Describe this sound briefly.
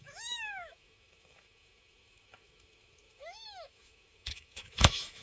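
Newborn kitten mewing.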